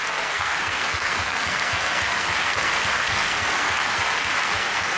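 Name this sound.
applause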